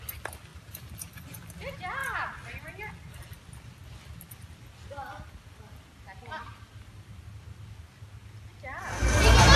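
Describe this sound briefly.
A horse walking on soft arena dirt, its hoofbeats faint under a steady low hum.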